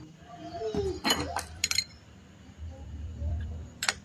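Steel open-end wrenches clinking against each other and against a wood router's collet nut as they are fitted to loosen the router bit: a few sharp metallic clinks about a second in and one more near the end.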